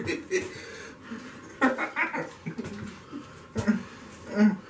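Two men chuckling and laughing in short bursts, with a few brief muffled throat sounds near the end as one holds a hand over his mouth.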